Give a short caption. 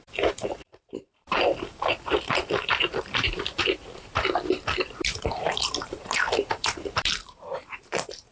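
A person chewing sushi close to the microphone.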